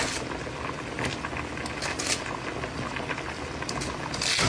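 Pot of chicken-broth soup with potatoes and carrots at a rolling boil, bubbling and popping steadily. A louder splash comes near the end as a piece of roasted pumpkin goes in.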